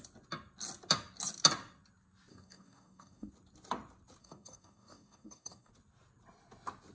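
Socket ratchet clicking in a quick, uneven run of sharp clicks as the nut on the car battery's negative terminal clamp is loosened, followed by a few fainter scattered clicks and knocks as the clamp is worked at by hand.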